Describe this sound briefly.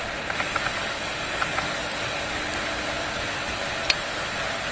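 Steady rush of riding noise from a Honda XR250 single-cylinder motorcycle at cruising speed: wind on the microphone over the engine running evenly.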